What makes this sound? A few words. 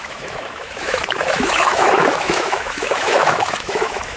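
lake waves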